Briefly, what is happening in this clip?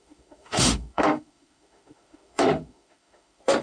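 Plastic carrying case of a UNIS tbm de Luxe portable typewriter being unlatched and its lid lifted off and set down: a few quick latch clicks.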